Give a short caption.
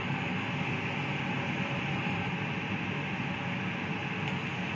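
Vacuum ironing table's suction blower running with a steady, loud drone.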